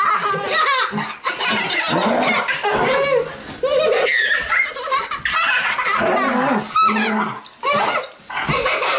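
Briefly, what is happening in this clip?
A young child laughing hard in belly laughs, almost without pause, while being tickled and wrestled in play.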